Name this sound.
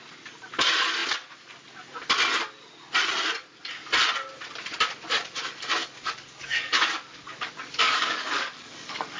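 shovel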